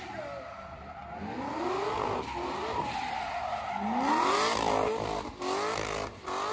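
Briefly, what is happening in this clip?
Corvette V8 revving up over and over.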